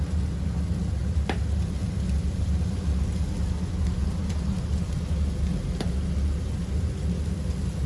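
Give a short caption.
Pork barbecue skewers sizzling on a wire grill over a portable gas burner, a steady hiss with a few sharp ticks, over a constant low rumble.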